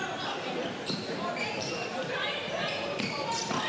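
Basketball being dribbled on a hardwood court in a large indoor hall, with faint players' calls and crowd voices in the background.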